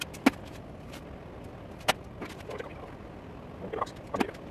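Sharp metallic clicks and clinks with brief ringing, three main ones a second or two apart, from tooling being handled and set at a metal lathe's chuck and tool post.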